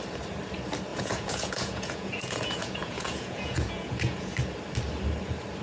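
Tarot cards being handled: a scatter of light, irregular card snaps and taps as the deck is worked and a card is drawn.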